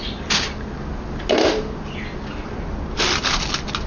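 Aluminium foil crinkling in short bursts as it is pressed around a pan, with one louder knock about one and a half seconds in as a glass pot lid is set over the foil.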